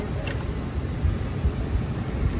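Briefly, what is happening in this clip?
A few faint light clicks and handling sounds as a rubber coolant hose is worked off the engine, over a steady low outdoor rumble.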